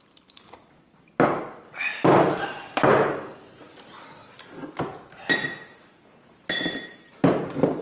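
Ceramic wine bowls set down hard on a wooden table: three heavy thunks about a second apart, followed by lighter clinks and taps of chopsticks and dishes.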